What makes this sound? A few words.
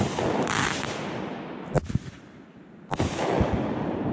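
fireworks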